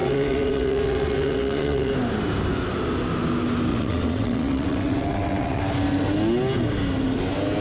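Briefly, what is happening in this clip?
Snowmobile engine running hard down a trail: the revs climb and hold high, ease off and pick up again several times.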